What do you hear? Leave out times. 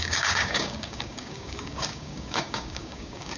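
Plastic shrink-wrap being torn and crumpled off a CD case, crinkling in irregular bursts.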